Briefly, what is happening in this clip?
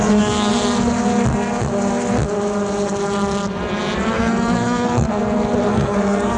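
A pack of BTCC touring cars, with turbocharged 2.0-litre four-cylinder engines, accelerating hard out of a hairpin. Several cars rev up through the gears at once, their pitch rising and dropping back at each upshift, one car after another.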